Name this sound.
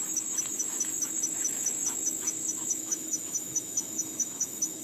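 insect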